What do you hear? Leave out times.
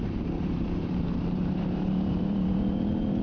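KTM 790 Adventure R's parallel-twin engine on the move, through an Arrow titanium slip-on exhaust and de-cat mid-pipe.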